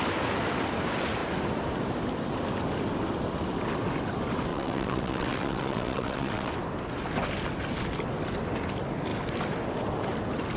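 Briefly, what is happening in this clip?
Surf breaking and washing over the sand in the shallows, a steady rush mixed with wind on the microphone.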